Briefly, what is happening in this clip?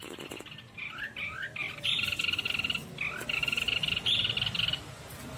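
Red-whiskered bulbul calling: a few short rising chirps.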